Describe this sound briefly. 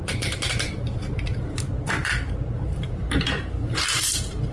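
Slime being worked by hand: bursts of sticky crackling and popping clicks.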